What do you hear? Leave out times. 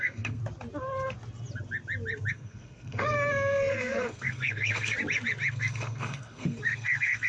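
Poultry calling: bursts of four to six rapid, high chirps that repeat throughout.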